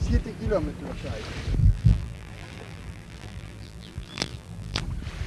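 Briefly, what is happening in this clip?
Outdoor wind noise buffeting the microphone.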